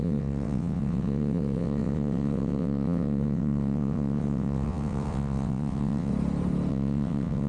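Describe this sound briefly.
Vespa GTV 300 scooter's single-cylinder four-stroke engine running under way.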